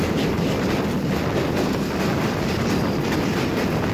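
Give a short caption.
Alaska Railroad train running over a river bridge, heard from on board: a loud steady rumble of steel wheels on the rails with scattered clicks.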